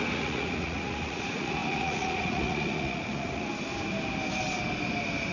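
Long Island Rail Road electric multiple-unit train running past close by: a steady wheel rumble, a whine that slowly falls in pitch, and a steady high squeal.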